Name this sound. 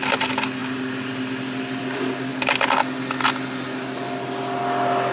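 metal clinks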